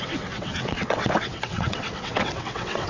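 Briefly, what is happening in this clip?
A dog panting in quick, uneven breaths while out walking.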